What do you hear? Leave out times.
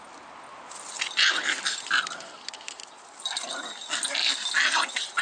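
An adult Siberian husky and a husky puppy play-fighting: short dog vocal sounds in a few loud bursts, with rustling as the puppy is dragged through cut grass.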